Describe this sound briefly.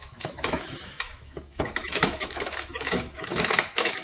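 Advent-calendar packaging being handled and opened by hand.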